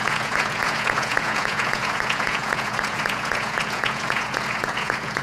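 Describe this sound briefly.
Audience applause.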